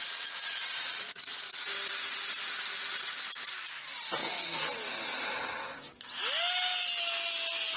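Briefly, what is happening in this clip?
Electric grinders shaping a steel axe head: a handheld straight rotary grinder with a burr cutting into the metal, the motor whine sagging and recovering as it bites.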